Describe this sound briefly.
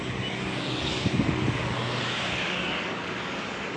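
Jet airliner's engines heard from a distance.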